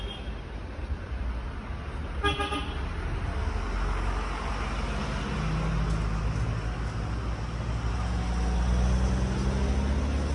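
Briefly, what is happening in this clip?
Road vehicle engine running with a steady low rumble.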